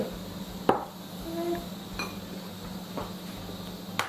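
A few light knocks and clinks of a small drinking glass and dishes being set down and moved on a table, the sharpest about half a second in.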